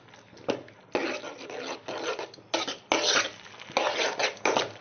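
Metal spoon stirring and scraping around a kadai in quick, irregular strokes. A cornflour slurry is being worked into the sauce to thicken the gravy.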